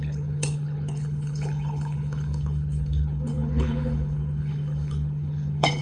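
Warm water poured from a metal pot into a ceramic mug, trickling and dripping, over a steady low hum; a sharp knock near the end.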